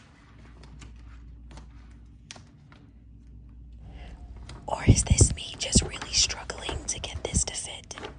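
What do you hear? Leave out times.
Crinkling and rustling of a large self-adhesive peel-and-stick decal sheet being worked by hand around a doorknob, with scattered clicks and light knocks against the door.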